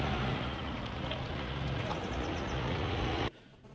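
Steady outdoor background noise: a low, engine-like rumble under a broad hiss. It cuts off abruptly about three and a half seconds in, leaving a much quieter room tone.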